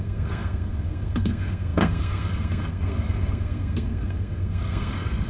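A few scattered computer mouse clicks, the loudest about one and a half seconds in, over a steady low hum.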